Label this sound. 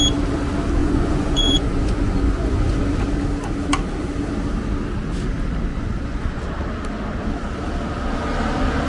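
vending machine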